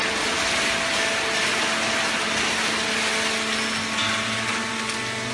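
Horizontal hydraulic cardboard baler running: a steady mechanical hum and hiss with several steady tones through it, and a deeper hum joining about four seconds in.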